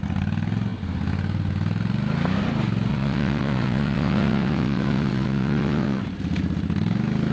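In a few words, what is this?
ATV engine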